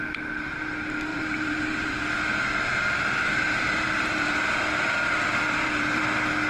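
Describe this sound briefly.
Ingersoll Rand SD-116DX roller's engine running.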